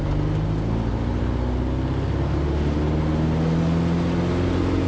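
Vans RV-7's piston engine and propeller at full power on the takeoff roll, heard from inside the cockpit. A loud, steady drone whose pitch climbs slowly as the aircraft gathers speed.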